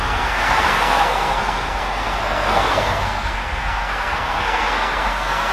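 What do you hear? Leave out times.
Heavy highway traffic passing close by: a steady rush of tyre and engine noise as cars go past in the next lane, with the tow truck's own engine humming low underneath.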